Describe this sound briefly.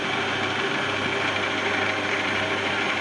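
Electric stand mixer motor running steadily, its dough hook working flour, milk and eggs into brioche dough.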